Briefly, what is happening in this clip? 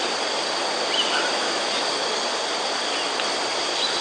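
Steady high-pitched insect trilling over a constant background hum, with a few short bird chirps and small clicks scattered through.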